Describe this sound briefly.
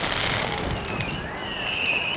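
Outdoor crowd ambience: indistinct voices of people nearby over a steady background hum, with scattered crackles and faint high squeaks or chirps.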